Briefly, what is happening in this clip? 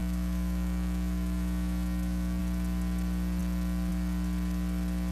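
Steady electrical mains hum with a layer of hiss, unchanging throughout: the noise floor of a silent archival film transfer, with no sound from the pictured scene.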